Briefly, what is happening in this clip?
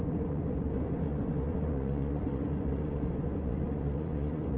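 Airliner cabin noise in flight: a steady drone of the jet engines and rushing air, heaviest in the low end and unchanging throughout.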